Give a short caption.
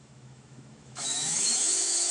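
Power drill boring into the sheet-steel cab corner of a 1984 Chevy pickup to drill out its factory spot welds. It runs in four bursts.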